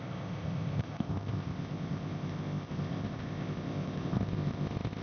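A petrol car engine converted to a turbodiesel, running under load as the car drives at speed. Its note steps up in pitch about one and a half seconds in, then holds steady.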